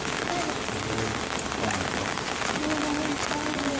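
Steady rain falling, with many separate drops ticking on nearby surfaces.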